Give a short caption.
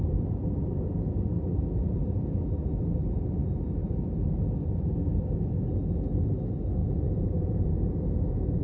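Steady cabin noise inside an Airbus A321neo in flight: the low rumble of its Pratt & Whitney PW1133G geared turbofan engines and the rushing airflow past the fuselage, with a few faint steady hum tones above it.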